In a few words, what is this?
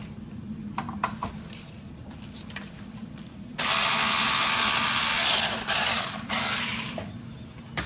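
electric screwdriver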